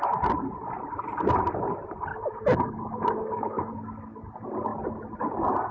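Water splashing and churning from a swimmer's butterfly stroke, with a few sharper splashes and a steady hum underneath.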